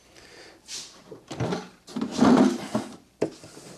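Plastic clunks and scraping of a Festool CT 36 dust extractor's latches and top being undone and the motor head lifted off its container, the loudest clunk about halfway through, with a short knock near the end.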